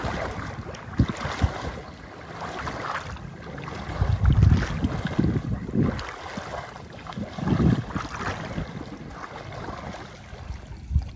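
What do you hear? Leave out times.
Irregular swishing and splashing of water, with wind buffeting the microphone.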